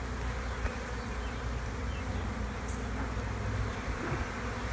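Many honeybees buzzing steadily in flight around an open hive.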